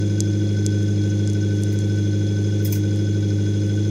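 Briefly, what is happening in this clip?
Deutz-Allis 7085 tractor's diesel engine idling with a steady, even hum.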